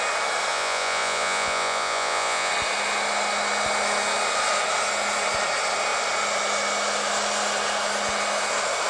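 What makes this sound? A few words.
router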